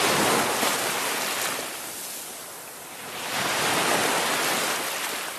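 Ocean surf breaking and washing over reef rocks, a rushing noise that swells twice: once at the start and again about three seconds in.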